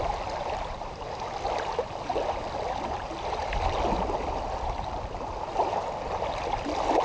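Small waves lapping and splashing against a rocky shoreline: an even wash of water with a few sharper little splashes.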